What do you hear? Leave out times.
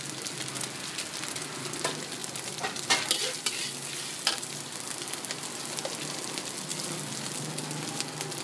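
Metal spatula repeatedly scraping and clanking against a large steel wok while egg, beef and rice fry with a steady sizzle.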